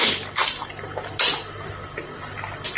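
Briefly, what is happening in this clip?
Close-up wet eating sounds of pounded yam fufu with black soup, eaten by hand: sticky lip smacks and squelches come irregularly, in loose clusters, some of them sharp and loud.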